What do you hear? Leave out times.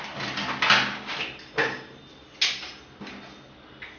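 Cardboard box of a hand shower set being opened and the shower head and hose handled and pulled out: irregular rustles, scrapes and knocks of cardboard and plastic.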